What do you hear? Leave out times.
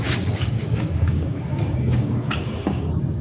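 A knife cutting through a pig carcass's neck, with faint scattered clicks and scrapes over a steady low background hum.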